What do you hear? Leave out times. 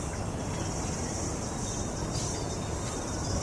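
A steady high-pitched insect chorus over a low, even background rumble.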